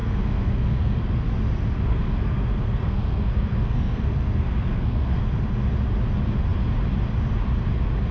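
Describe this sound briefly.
Tohoku Shinkansen train running at high speed, heard from inside the passenger cabin: a steady, heavy low rumble with a rushing hiss over it, unchanging throughout.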